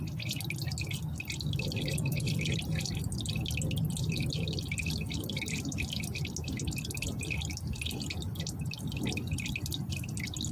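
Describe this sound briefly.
A thin stream of used engine oil drains from the 2.2 L Ecotec's oil pan and patters and drips into the oil below, a steady fine crackle: the last of the old oil running out of the pan.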